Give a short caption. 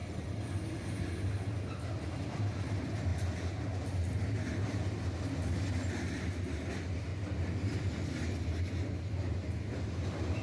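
Intermodal freight train behind a DB Vectron locomotive passing close by: the wagons rumble and clatter over the rails.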